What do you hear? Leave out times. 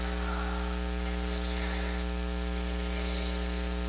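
Steady low electrical mains hum in the sound feed, with faint, indistinct sounds coming and going over it.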